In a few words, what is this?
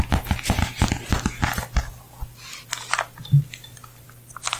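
Rubik's cube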